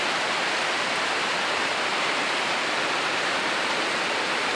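Steady rain falling on the forest, an even hiss with no breaks.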